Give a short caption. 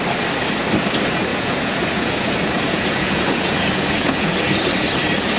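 Grain pouring from a trailer hopper into a running Rodono Xtend drive-over grain conveyor, a steady hiss.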